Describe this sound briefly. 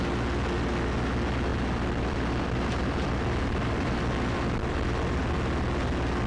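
Compact tractor engine running steadily at working speed while mowing, loud and close from the driver's seat.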